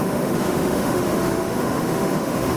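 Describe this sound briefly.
Drill press and a dust-collection vacuum running steadily while a 17/64-inch bit drills the axle holes in a wooden toy race-car body.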